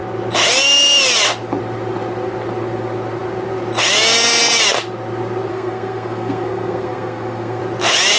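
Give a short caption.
DeWalt cordless drill with a 1/16-inch bit drilling shallow pilot holes in bamboo.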